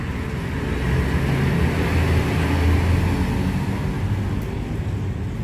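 A road vehicle passing by: a low rumble and rushing noise that swell to a peak about halfway through, then fade.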